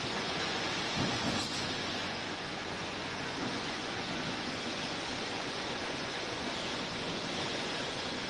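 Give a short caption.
Steady, even rushing noise of running factory machinery.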